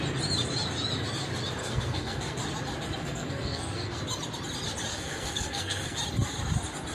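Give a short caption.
A colony of bats squeaking and chittering inside a rock cave, a steady mass of high chirps.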